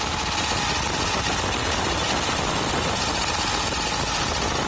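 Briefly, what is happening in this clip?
Car engine idling steadily, heard up close beside its mechanical fuel pump.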